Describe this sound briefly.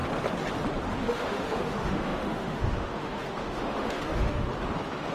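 Sea water lapping and sloshing around a kayak hull and small waves washing over rock ledges, with wind now and then rumbling on the microphone.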